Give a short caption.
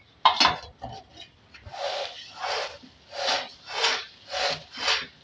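Peanuts rattling against steel as they are scooped with a perforated steel ladle and shaken in a steel sieve to sift off the salt they were roasted in. A few loud clattering scoops come first.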